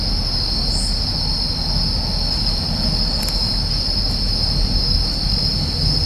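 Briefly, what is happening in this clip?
Crickets singing in a steady, unbroken high-pitched chorus, with a faint low rumble underneath.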